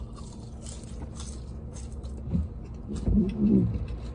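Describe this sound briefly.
A person eating French fries.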